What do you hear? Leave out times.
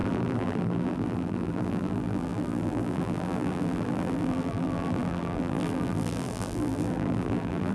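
Large wheel loader's diesel engine running under load, its revs rising and falling as it works the bucket, with a few short hissing bursts.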